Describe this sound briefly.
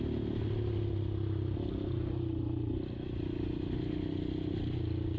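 Honda XR200 single-cylinder four-stroke engine running under way on a trail ride, as heard from the bike itself.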